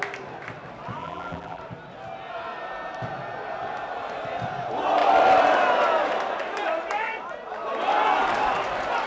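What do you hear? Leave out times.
Football crowd on the terraces of a small ground.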